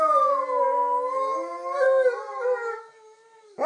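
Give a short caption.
Two Alaskan malamutes howling together.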